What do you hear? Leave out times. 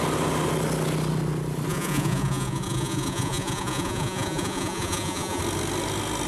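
Kubota tractor's diesel engine running as it pulls a rotary tiller through the paddy.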